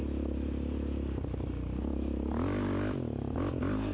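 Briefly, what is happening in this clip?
ATV engine running under changing throttle, its pitch rising and falling, with repeated rattles and knocks as the quad bounces over a rough, rutted dirt track.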